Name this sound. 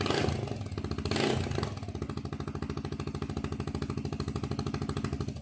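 ATV exhaust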